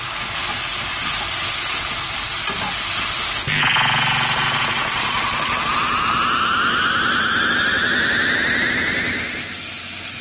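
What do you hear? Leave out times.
Vegetables sizzling as they fry in a stainless steel frying pan, with a wooden spatula stirring and knocking against the pan in scattered clicks and a quick run of them.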